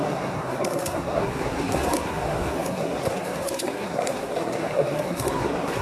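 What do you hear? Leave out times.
Metal tweezers clicking and scraping against gooseneck barnacle shells, in many short sharp clicks and crackles spread through the whole stretch, over a steady low rushing noise.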